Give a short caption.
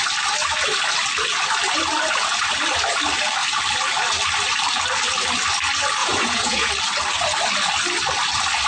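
Water from a ribbed stone wall fountain running down its face and splashing steadily into a small terrace pond.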